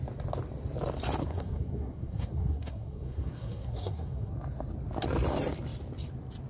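RC rock crawler's tyres and chassis scraping and clicking against rock as it climbs a steep face, with one louder, longer scrape about five seconds in. A steady low hum runs underneath.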